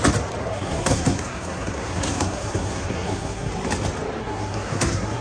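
Remote-control stunt car toy running on a display table, with several short sharp clicks or knocks, over the steady background noise of a busy shopping mall.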